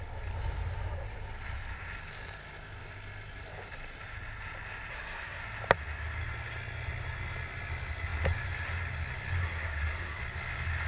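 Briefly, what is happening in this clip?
Small dinghy under outboard power crossing choppy sea: a steady low motor drone under wind on the microphone and water rushing past the hull.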